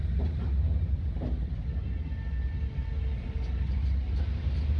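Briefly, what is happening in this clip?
Steady low rumble of a vehicle in motion, heard from on board.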